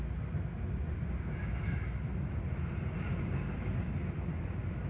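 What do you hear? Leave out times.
Miami Metrorail train running along the track, heard from inside the car: a steady rumble of wheels and running gear.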